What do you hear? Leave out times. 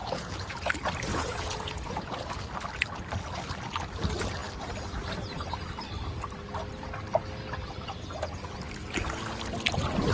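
Water lapping and splashing against a kayak's hull as it is paddled along, with small drips and splashes from the paddle, over a low wind rumble on the microphone.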